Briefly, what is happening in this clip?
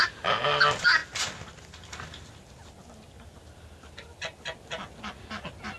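A coop of chickens and ducks calling.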